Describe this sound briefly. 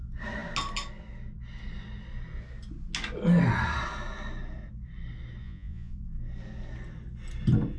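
Clinks and scrapes of tools and metal parts being handled.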